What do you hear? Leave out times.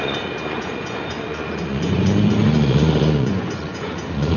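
Railroad grade-crossing bell ringing in rapid, even strokes while the tail end of a Kansas City Southern grain train rolls away over the rails.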